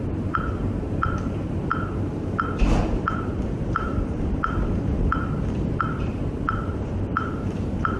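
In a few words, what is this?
ticking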